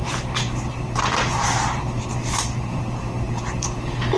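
A paper page of a Little Golden Book being turned and handled: a soft rustle about one and a half seconds in and a few light clicks, over a steady low hum.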